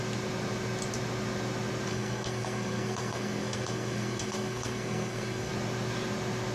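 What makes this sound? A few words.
keyboard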